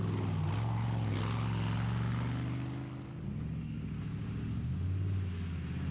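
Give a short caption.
Ultra4 off-road race buggies driving hard through deep mud, one car after another. The engines are loud, and their note repeatedly drops and climbs again as the drivers lift off and get back on the throttle.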